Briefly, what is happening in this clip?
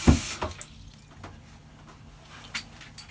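Bathroom sink tap running, water filling the basin.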